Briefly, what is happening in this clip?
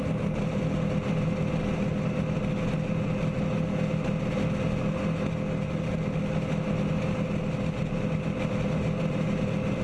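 Engines of a 35-foot Lightning performance powerboat running hard at a steady high speed, holding one pitch, with the rush of the churning wake behind the stern.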